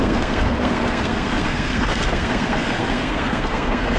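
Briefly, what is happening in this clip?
Mountain bike rolling fast over a loose, rocky trail: tyres crunching on gravel and stones, with steady rattling and small knocks from the bike.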